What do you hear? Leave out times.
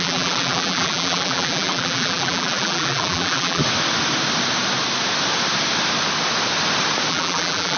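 Heavy thunderstorm downpour: a steady, even hiss of rain pouring down, with a few small sharp ticks now and then.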